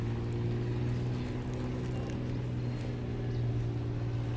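An engine running steadily, a low, even drone.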